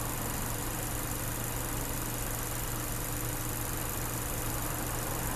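Car engine idling steadily with the hood open: an even low drone under a mechanical hiss. The engine is running on a molybdenum-based additive oil, put on for its sound.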